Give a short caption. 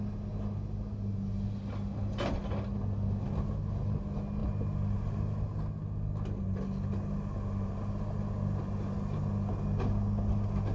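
Komatsu PC300 excavator's diesel engine running steadily under load while its Xcentric hydraulic ripper works into rock.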